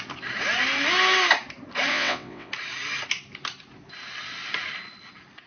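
Cordless drill run in several short bursts while its keyless chuck is held by hand, loosening and tightening the chuck to change to a step bit. In the first two bursts the motor pitch rises and falls.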